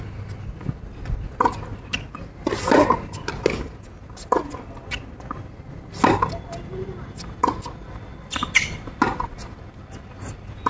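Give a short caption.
Tennis rally on a hard court.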